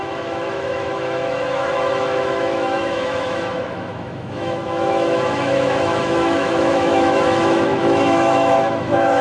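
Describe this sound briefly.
Diesel freight locomotive's multi-note air horn, sounding as the train approaches.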